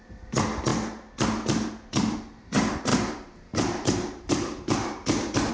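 Pneumatic coil nailer firing in quick succession, about three shots a second, each a sharp clack with a short tail. It is driving stainless nails through cement backer board into the subfloor.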